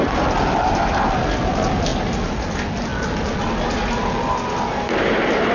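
The SpaceX Super Heavy booster's 33 Raptor engines running in a roar with a dense crackle as it climbs after liftoff. There is a brief louder burst with falling pitch just after the start, and the level jumps up about four and a half seconds in.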